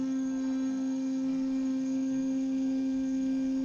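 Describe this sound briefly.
Table-mounted router running steadily at full speed as tulipwood boards are fed along the fence past the bit, cutting grooves.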